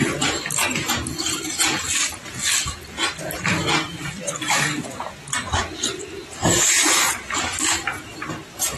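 Close-up wet chewing and lip-smacking of a man eating rice and chicken curry by hand, with many short smacking clicks. There is one louder rushing noise about six and a half seconds in.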